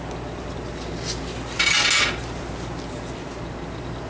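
A brief clatter of small hard objects about two seconds in, lasting about half a second, as seashells are handled and knock together, with a few faint ticks around it.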